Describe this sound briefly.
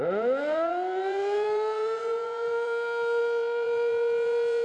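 Sentry 7V8-B outdoor warning siren sounding its daily noon blast.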